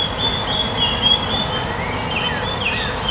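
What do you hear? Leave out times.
Steady high-pitched drone of singing insects.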